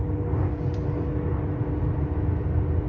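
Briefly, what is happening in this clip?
Passenger train running between stations, heard from inside the door vestibule.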